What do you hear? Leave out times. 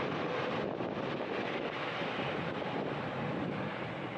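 Boeing 777-300ER's GE90-115B turbofan engines on landing approach, flying directly overhead.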